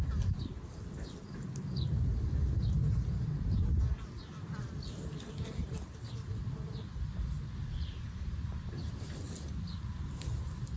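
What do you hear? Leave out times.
A flying insect buzzing close by, its sound swelling and fading several times.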